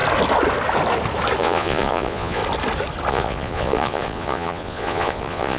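Shallow river water sloshing and splashing irregularly close to the microphone, stirred by a golden retriever wading through it.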